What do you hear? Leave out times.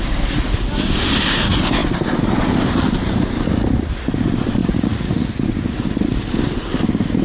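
Wind buffeting a GoPro's microphone while riding down a ski run, with the rush and scrape of edges sliding over packed snow and a few sharper swishes from turns.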